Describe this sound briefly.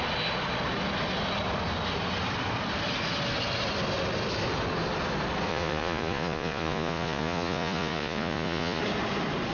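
Boeing 777 freighter's twin turbofan engines on final approach with gear down: a loud, steady jet roar with a whine that slowly falls in pitch as the aircraft passes.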